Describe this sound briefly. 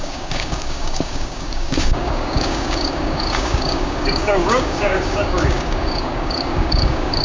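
Footsteps of hikers going down a steep dirt trail: irregular thumps and scuffs of feet on earth, roots and stones.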